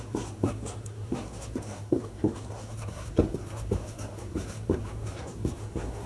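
Handwriting: a writing tool scratching and tapping on the writing surface in short, irregular strokes, over a low steady hum.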